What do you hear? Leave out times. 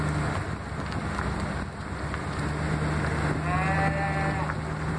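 Truck engine hum and tyre noise as the truck drives slowly along a road.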